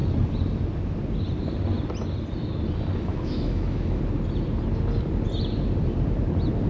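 A car driving: steady low road and wind noise on the camera's microphone. Short high chirps come and go throughout.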